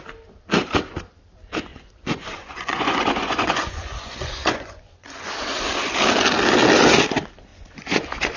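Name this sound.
snow shovel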